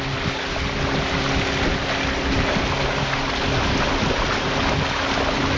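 Motorboat engine running steadily at cruising speed, with water rushing and spraying along the hull and wind buffeting the microphone.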